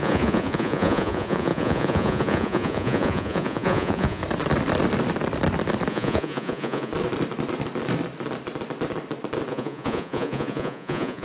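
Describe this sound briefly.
Aerial fireworks display.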